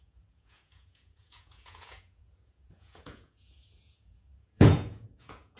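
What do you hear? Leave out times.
A power tool runs steadily.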